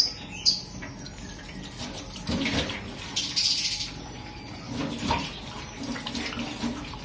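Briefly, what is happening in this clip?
Water splashing on a metal sink as a wet cat is washed by hand and rinsed with a hose, with many short, sharp splashes scattered throughout.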